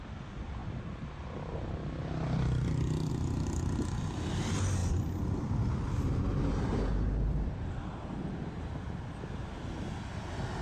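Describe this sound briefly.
Road traffic on a busy city avenue: cars and city buses passing one after another, each engine and tyre noise swelling and fading away.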